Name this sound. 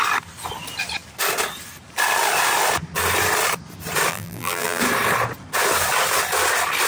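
chainsaw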